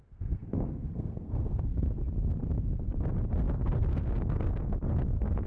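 Wind buffeting the phone's microphone: a loud, low rumbling noise that dips briefly near the start, then holds steady.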